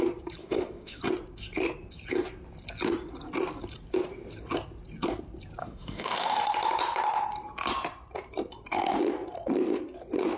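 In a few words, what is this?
chewing ice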